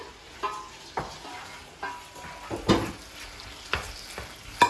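Diced chicken sizzling in a hot frying pan over high heat while a wooden spoon stirs it, scraping and knocking against the pan at uneven intervals, loudest near the end.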